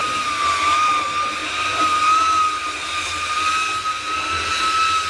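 Handheld electric belt sander running steadily against wood, a constant high motor whine over the rasp of the belt on an ash-and-poplar paddle.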